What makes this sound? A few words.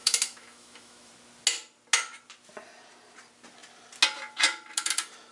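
ratchet wrench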